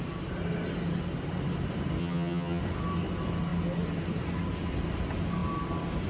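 Steady low drone of a running transit vehicle, with faint brief tones now and then above it.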